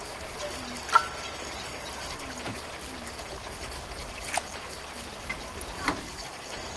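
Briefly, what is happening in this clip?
Scattered sharp knocks and clicks, about eight of them, over a low steady background.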